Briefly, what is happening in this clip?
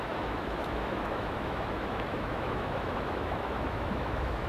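Steady rush of a clear, stony river flowing.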